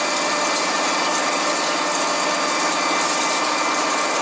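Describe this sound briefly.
Toshiba Machine BTD-110H.R16 horizontal boring machine running, its spindle turning with a steady machine hum and several fine, steady whining tones.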